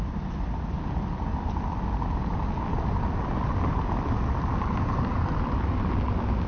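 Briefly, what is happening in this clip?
City street ambience.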